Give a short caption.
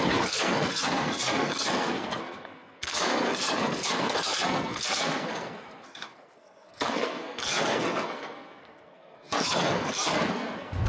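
Truck-mounted heavy machine gun firing in repeated bursts of several shots, about five bursts with short pauses between them.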